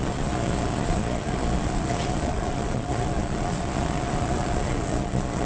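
Enshu Railway 1000-series electric train running along the line, heard from inside at the front of the car: a steady running noise of wheels on rail with a thin steady tone through it.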